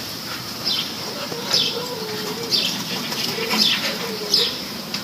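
A bird chirping faintly, short high falling chirps about once a second.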